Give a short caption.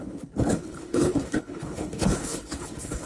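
Scissors snipping through packing tape and cardboard on a shipping box: a run of irregular sharp clicks and crackles.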